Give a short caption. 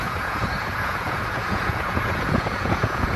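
Steady road and wind noise inside a moving car.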